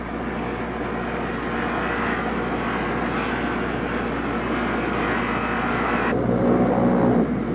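A steady, hissing machine noise from a computer-controlled high-speed circular saw cutting marble under a cooling water spray. The higher part of the noise cuts off suddenly about a second before the end.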